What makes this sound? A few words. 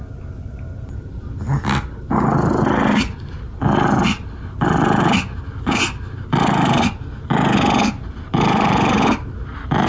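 dog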